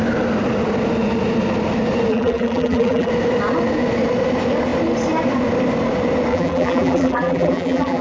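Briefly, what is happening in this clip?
Running noise inside a Tokyo Metro 18000 series subway car travelling through a tunnel: a steady rumble of wheels on rail under a low, even hum that wavers slightly in pitch.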